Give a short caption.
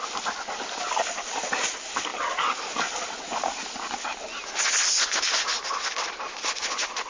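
Dog panting.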